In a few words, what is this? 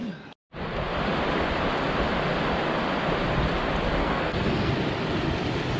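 stream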